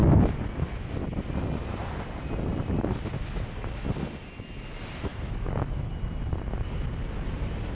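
Wind rushing and buffeting against the microphone of a rider speeding down a zip line, with a louder gust just after the start.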